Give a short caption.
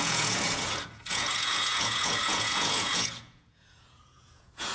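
Cordless drill running under load on a race seat's mounting.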